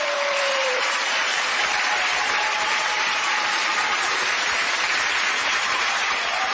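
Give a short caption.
Studio audience and judges applauding and cheering, a steady dense clapping.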